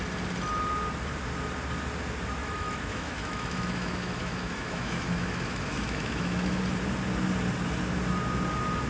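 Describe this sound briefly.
Construction site: heavy diesel machinery runs with a steady low drone, and a reversing alarm beeps in runs that stop and start. A few sharp knocks stand out now and then.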